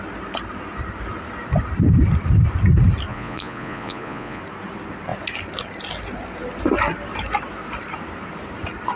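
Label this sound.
chewing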